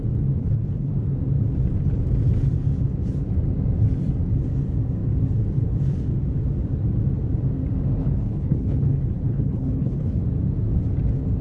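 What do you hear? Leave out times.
A car driving along a highway at steady speed: a continuous low rumble of engine and tyre noise, with a few faint ticks now and then.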